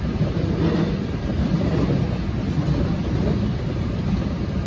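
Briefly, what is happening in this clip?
Seoul subway Line 4 train running at speed, heard from inside the carriage: a steady, loud, low rumble of wheels on rails.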